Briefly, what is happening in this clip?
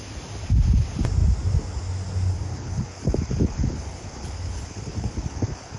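Wind buffeting the microphone in uneven gusts.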